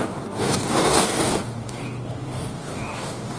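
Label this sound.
plastic bag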